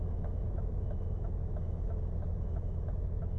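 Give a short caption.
Scania R450 lorry's 13-litre straight-six diesel engine running steadily under way, heard from inside the cab as a deep, even drone with road noise.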